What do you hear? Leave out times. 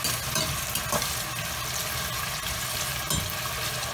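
Chopped onions sizzling in oil in a stainless steel pot while a metal spoon stirs them, scraping and clicking against the pot's bottom and sides many times at an uneven pace. The onions are being fried to a light brown.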